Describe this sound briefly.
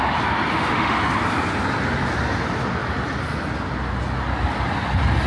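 Road traffic noise on a city street.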